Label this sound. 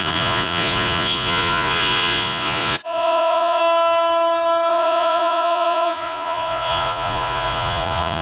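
train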